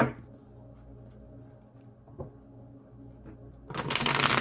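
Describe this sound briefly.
A deck of tarot cards being shuffled by hand: a single tap.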